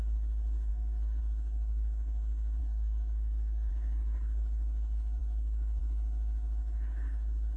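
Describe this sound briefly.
Steady low hum with faint background noise, typical of a microphone picking up electrical hum.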